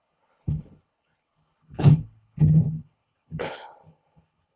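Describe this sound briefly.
Handling knocks and thumps as cable connectors are pushed into the ports of a Dobot Magician robot arm and the wires are pressed into place: about five separate knocks.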